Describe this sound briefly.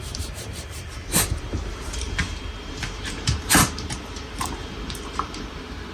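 A Shiba Inu moving on a wooden floor: its body and paws rub and knock on the boards a few times as it rolls over and gets up.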